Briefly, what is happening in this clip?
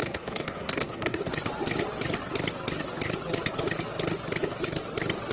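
Miniature working model internal-combustion engine running at idle.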